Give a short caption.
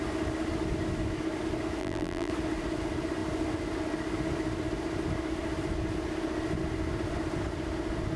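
Diesel engines of a Type 148 fast attack craft running steadily under way: a continuous drone with a strong steady hum over a low rumble.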